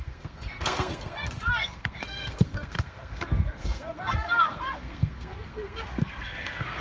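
Young footballers' high-pitched shouts and calls across the pitch during open play, with a few sharp thuds over a steady low rumble.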